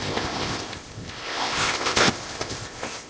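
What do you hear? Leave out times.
Rustling and crinkling of a snow-covered woven plastic sack as it is gripped, lifted and pulled.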